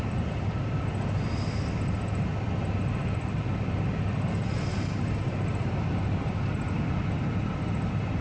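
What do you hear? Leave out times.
Steady low vehicle rumble.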